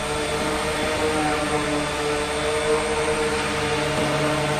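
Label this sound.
model airplane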